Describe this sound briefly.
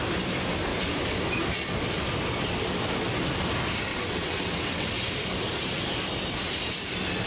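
Freight train hopper cars rolling past close by on a curve: a steady, loud rumble of steel wheels on rail, with thin high squeals from the wheels coming and going.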